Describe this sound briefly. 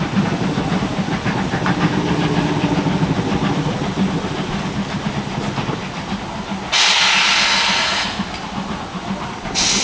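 Steam-hauled train running with a steady rumble.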